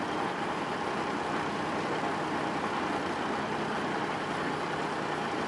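Heavy-duty tow truck's diesel engine running steadily.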